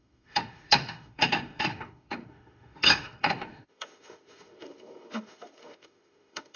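Steel combination wrench clicking and clinking against a hydraulic line fitting as it is worked in short strokes: a quick run of about ten sharp metallic clicks over the first few seconds, then a few lighter ticks and two more clicks near the end.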